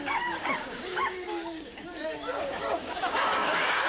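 Excited voices with short, rising calls and laughter. About three seconds in, a loud burst of audience applause and laughter begins.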